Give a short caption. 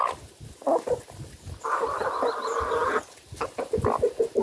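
Chickens clucking in a flock while hens and a rooster peck at scattered eggshells on bare ground. Short, irregular calls come one after another.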